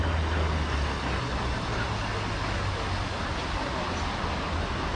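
Steady low drone of a passing boat's outboard motor running at speed, over a wash of wind and water noise.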